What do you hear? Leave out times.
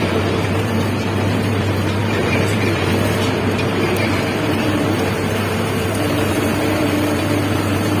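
Steady machinery drone of a sugar mill's overhead grab crane working over a cane trolley, with a low hum throughout.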